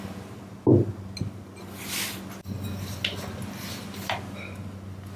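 Ceramic plate with a steel cake ring set down on a wooden cutting board with one dull thump about half a second in. Two light clicks of kitchenware being handled follow, over a faint steady hum.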